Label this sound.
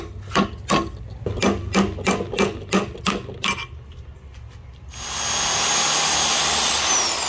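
hammer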